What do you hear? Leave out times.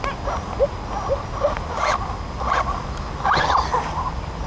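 Twin Hammers RC rock crawler's electric motor and drivetrain whining in short bursts that rise and fall in pitch as it crawls up a steep dirt bank. A few faint clicks come with them, over a low steady rumble.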